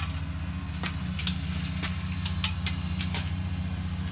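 Steady low drone of a lawn mower engine running, with a few sharp clicks and taps from a tape measure being worked along a wooden door frame.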